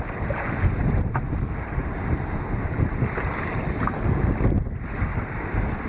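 Strong headwind buffeting the microphone over choppy sea, with waves and paddle strokes splashing against a kayak's deck and hull, and a few short splashes standing out.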